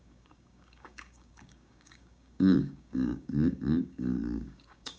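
A man's wordless vocalising: four or five short pitched hums or moans in a row starting about halfway through. A few faint mouth clicks come before them, and one sharp click near the end.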